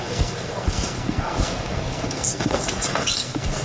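Footsteps and scattered knocks and thumps under a steady hubbub with indistinct voices, including a cluster of knocks as a cardboard appliance box is pulled off a store shelf near the end.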